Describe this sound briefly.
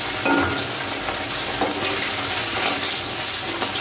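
Pieces of rui (rohu) fish frying in hot mustard oil in a steel kadai.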